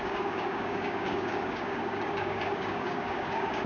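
A steady low hum and hiss of background noise, with a couple of faint clicks near the start and near the end.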